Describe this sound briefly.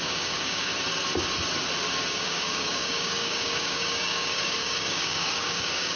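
Band sawmill blade running through a mahogany log, cutting it lengthways into a plank: a steady, even hiss of the band and its drive.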